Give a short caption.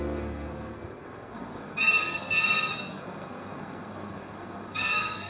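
Landline desk telephone ringing with a double-ring cadence.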